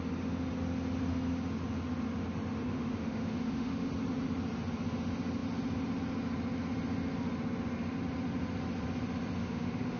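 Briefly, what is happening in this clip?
Hyundai excavator's diesel engine running steadily at close range as the machine works, a constant even drone with no rise or fall.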